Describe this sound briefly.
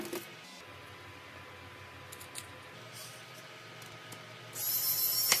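Small metal repair tools clicking and tapping on an opened smartphone.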